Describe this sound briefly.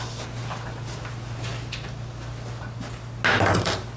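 Small metal and plastic cable parts and tools being picked up, handled and set down on a tabletop.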